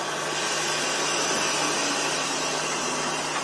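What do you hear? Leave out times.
EP2K electric locomotive running with a steady whir of its ventilation fans over a constant low hum, as it creeps at its slowest speed toward the carriage to couple.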